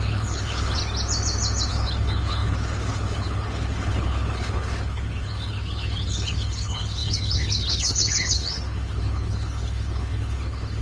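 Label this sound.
bird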